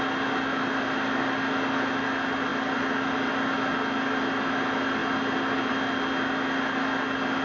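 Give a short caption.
850 W La Germania vacuum cleaner running steadily with an even motor whine.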